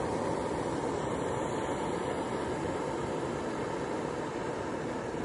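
Backpacking canister stove burning on a Coleman blended-fuel canister, its burner giving a steady, even roar as it heats a pot of water toward the boil.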